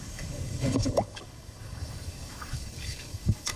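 Fishing rod and spinning reel handled while wading in shallow sea water: a few soft knocks about a second in and two sharp clicks near the end, over low rustling of clothing against the body-worn camera.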